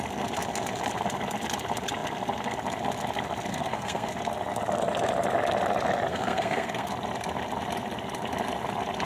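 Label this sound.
boiling pot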